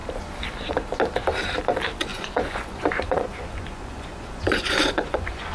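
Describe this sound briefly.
Cat eating snacks from a stainless steel bowl: irregular crunching and clicking of chewing and of the bowl.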